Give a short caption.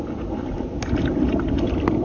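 Shallow muddy water splashing and sloshing, with scattered sharp clicks, as a man wades barefoot and scoops with a plastic basket.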